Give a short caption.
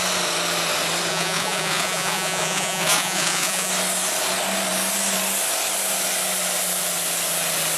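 Turbocharged International Harvester diesel pulling tractor running flat out under heavy load as it drags a weight-transfer sled, the engine note sagging and rising as it pulls.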